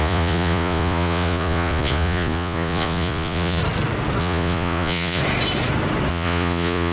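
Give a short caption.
Busy street background: a steady low rumble of traffic with wind on the microphone, broken by three sharp clicks.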